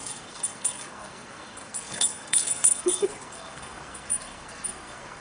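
Dogs playing: a scatter of light clicks and jingles from collar tags and claws, with a brief whine a little past halfway.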